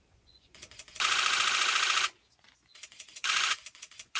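Camera shutters firing in rapid bursts of clicks: one long burst of about a second, then two short bursts in the last second or so.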